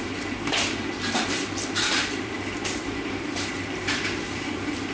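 Soft pats and drips as a water-soaked bread slice is pressed between wet palms over a plastic bowl, water falling back into the bowl, over a steady low hum.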